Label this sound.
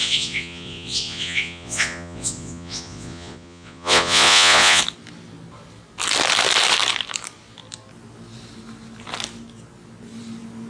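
plastic bag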